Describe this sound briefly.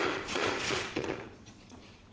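Scattered knocks and clicks of a scooter's front wheel and axle hardware being handled and fitted into the metal fork.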